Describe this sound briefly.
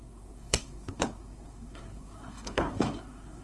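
Side cutters snipping through brushless motor wires, with about half a dozen sharp snips and clicks.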